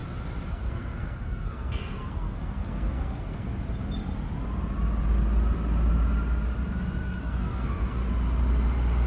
This is the only gas station that can be found in the San Miguel neighborhood, it is an open and comfortable space for the movement of cars. This gas station is located right on Highway 30, therefore, the fundamental sound found is loud traffic, on this highway all kinds of vehicles pass, especially those with heavy loads. The most recognizable sound signals of the place are the passage of ambulances, the passage of motorcycles and other vehicles. A lot of people gather in this space because there is a bus stop, but they cannot be heard because the sound emanating from the cars is louder. As a sound signal we find the noise that the pavement makes when it shakes when quite heavy vehicles pass, and also the sound of the metal covers of the aqueduct and the pipes that are under the gas station.